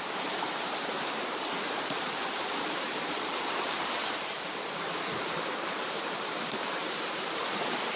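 Steady rushing background noise outdoors, with a few sharp clicks, the clearest about a quarter of the way in and about three-quarters through.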